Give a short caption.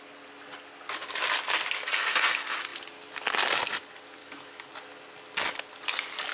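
Plastic instant-noodle packets crinkling and tearing as they are opened, in several crackly bursts.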